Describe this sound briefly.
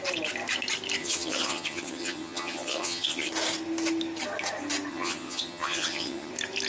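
Blended green juice pouring through a fine metal mesh strainer into a glass, trickling and dripping.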